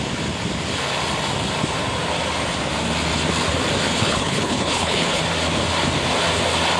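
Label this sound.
seaplane engine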